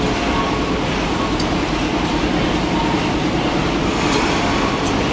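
Large stationary engine running steadily, turning its spoked flywheel and belt drive: a continuous mechanical rumble with a steady hum.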